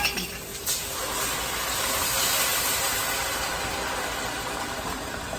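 A couple of glass clinks, then onion broth pouring into the hot enameled cast-iron pot of an electric Dutch oven and sizzling for a few seconds, building and then slowly fading.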